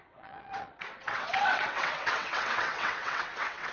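Audience applause, starting about a second in and tailing off near the end.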